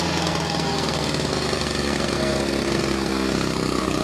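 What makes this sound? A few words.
fire pump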